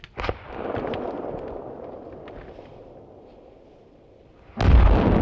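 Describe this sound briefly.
A homemade XXL smoke-and-salute firework burning.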